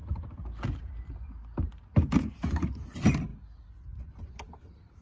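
A handful of sharp knocks and clunks, loudest in a cluster around two to three seconds in, over a low rumble of handling or wind noise on the microphone.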